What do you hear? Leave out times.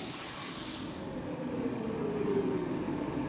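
Stockholm Metro C14 train standing at the platform with its doors open.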